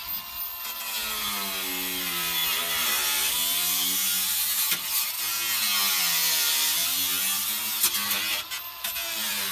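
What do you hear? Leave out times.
Angle (disc) grinder cutting through the rusted sheet metal of an old truck cab's dash, in two long cuts with a short pause between them. Its whine sags and recovers as the disc bites and eases off.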